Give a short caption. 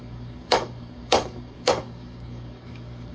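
A spatula scraping thick mayonnaise off an immersion blender's head and out of a plastic blending cup, with a handful of sharp taps and clicks.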